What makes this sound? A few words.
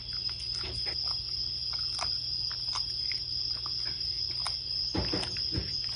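cat eating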